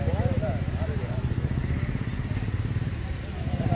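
A motorcycle engine idling close by, a steady low rumble of rapid pulses, with distant voices calling out over it.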